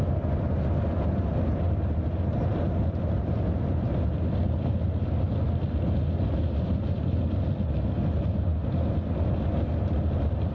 Recorded from inside a car going ~65MPH with a broken Skullcandy headset microphone. All windows were open.